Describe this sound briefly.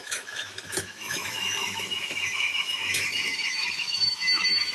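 Motorized toy trains running on plastic track: a steady small electric-motor whine with fast, dense clicking of the wheels over the track.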